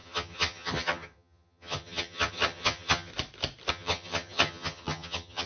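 Tarot cards being shuffled by hand: a quick run of card clicks, about seven or eight a second, with a short pause about a second in.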